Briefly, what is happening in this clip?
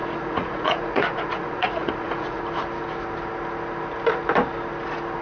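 Scattered small clicks and taps of items being handled and set down on a paper-towel-covered worktable.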